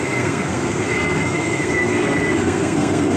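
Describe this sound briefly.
A jet airliner passing low overhead.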